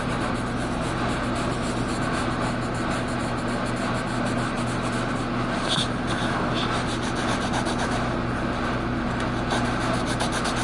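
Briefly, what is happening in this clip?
Scratching of colouring on paper over a steady low hum inside a truck cab.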